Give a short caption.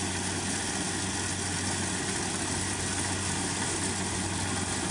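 Kubota DC-70 rice combine harvester's diesel engine and threshing machinery running steadily while it cuts rice, growing louder as the machine comes closer.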